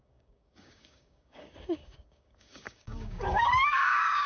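A dog gives a loud, drawn-out howling call whose pitch rises, lasting about a second, near the end; before that there is little but faint rustling.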